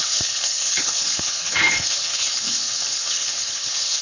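Raw chicken pieces sizzling loudly and steadily in hot oil in a wok, just added. A spatula stirs them, knocking and scraping against the pan a few times in the first two seconds.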